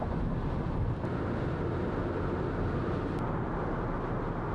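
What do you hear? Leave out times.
Steady road noise of a car cruising at highway speed, heard from inside the cabin: a continuous low rumble of engine and tyres.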